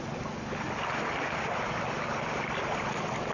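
Wind on the microphone and water washing along the shore, over a faint steady low hum. A hiss grows louder about half a second in.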